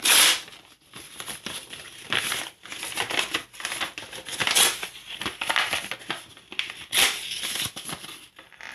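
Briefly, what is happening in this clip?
Printed paper documents and newspaper being torn by hand and shuffled: irregular rustling and crinkling of sheets, broken by sharp ripping tears, several of them louder than the rest.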